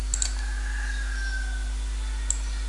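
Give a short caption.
A few faint, sharp computer mouse clicks, about four, spread out over a steady low electrical hum.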